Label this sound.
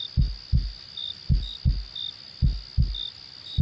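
heartbeat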